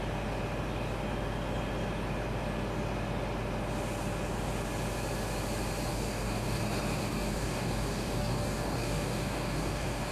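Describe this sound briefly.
East Midlands Trains diesel passenger train standing at a platform with its engines idling: a steady hum with held whining tones.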